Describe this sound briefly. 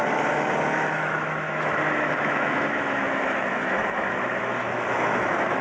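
Vehicle engine under way.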